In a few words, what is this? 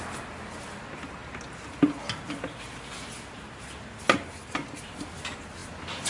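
cleaner spray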